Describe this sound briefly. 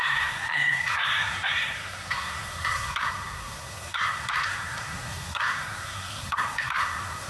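Wild turkeys gobbling: one rapid, rattling gobble after another.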